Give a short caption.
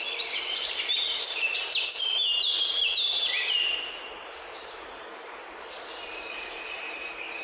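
Birds chirping.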